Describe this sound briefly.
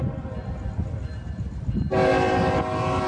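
Diesel locomotive air horn blowing a chord.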